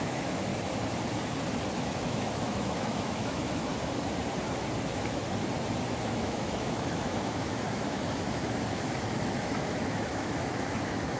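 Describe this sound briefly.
Fast mountain river rapids rushing under a footbridge: a steady, even rush of white water.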